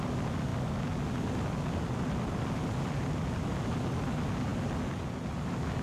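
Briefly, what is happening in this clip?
Viking 130 four-cylinder aero engine and propeller of a Zenith 750 Cruzer light aircraft in steady cruise, heard on board as an even low drone with wind noise over it.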